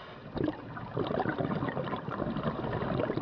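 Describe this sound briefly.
A scuba diver breathing through a regulator underwater.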